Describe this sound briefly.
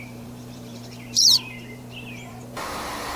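Small songbirds chirping and calling, in several short takes that change abruptly.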